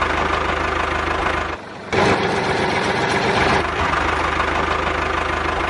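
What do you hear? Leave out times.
Birds chirping.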